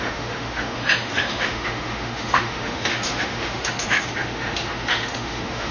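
Two dogs play-fighting: scattered short yips and whimpers, with scuffling on the bedding.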